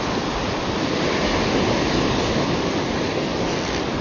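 Ocean surf washing in over the shallows with waves breaking, a steady rushing wash that swells slightly in the middle.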